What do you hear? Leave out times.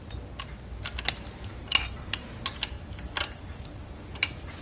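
Irregular metallic clicks and clinks of a 12 mm wrench on the distributor's upper hold-down bolt as it is worked loose.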